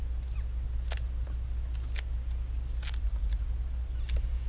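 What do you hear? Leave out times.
Double-sided adhesive tape being pulled slowly out from behind a laptop LCD panel: scattered small ticks and crackles.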